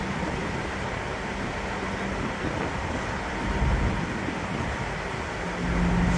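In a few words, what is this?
ship engine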